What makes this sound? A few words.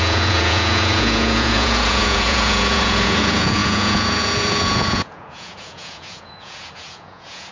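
sanding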